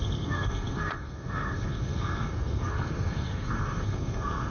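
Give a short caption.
Birds calling.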